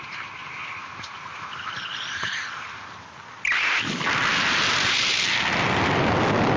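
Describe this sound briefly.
Wind rushing and buffeting over the microphone of a moving vehicle, mixed with the vehicle's engine and tyre noise.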